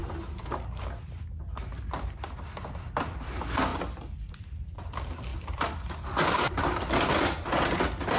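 Sheets of printer paper rustling and shuffling as they are lifted out of the Brother MFC-J4620DW's plastic paper tray, with scattered plastic clicks; the handling gets busier later on, ending in a sharp knock of the tray.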